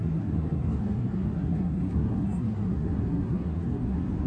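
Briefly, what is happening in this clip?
Jet airliner cabin noise: a steady, even rumble of engines and airflow that holds level throughout, with a few faint ticks.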